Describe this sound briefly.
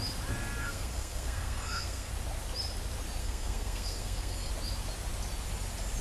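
Shallow stream flowing gently over gravel, a soft steady wash, with small birds chirping high and often throughout.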